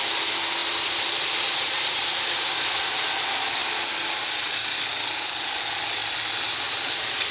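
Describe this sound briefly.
Go-kart engines running steadily under a constant hiss.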